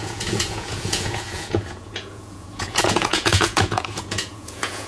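Hard parts of a dismantled pressure washer pump being handled, giving scattered small clicks and a quick run of sharp clicks and rattles about three seconds in.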